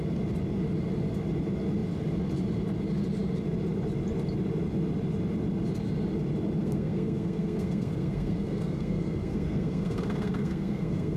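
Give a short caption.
Steady cabin noise of a Boeing 737-800 taxiing after landing, its CFM56 engines at idle.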